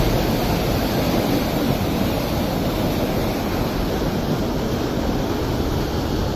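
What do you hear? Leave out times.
Water rushing and churning through a river lock's open sluices as the lock chamber empties.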